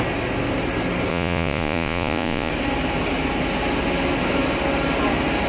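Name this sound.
engine room machinery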